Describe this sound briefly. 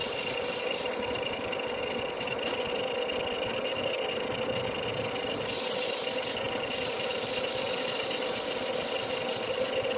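Metal lathe running with a boring bar cutting inside the bore of a steel final drive part: a steady machining noise with a held hum and a thin high whine.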